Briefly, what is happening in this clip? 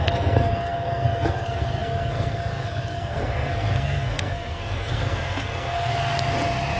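Geon Dakar GNX 300 enduro motorcycle engine running at low, uneven revs, with a thin steady whine over it.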